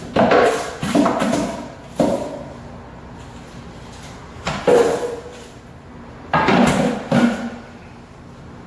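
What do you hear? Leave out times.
Broom knocking and scraping against the shelves of empty kitchen cabinets as they are swept out.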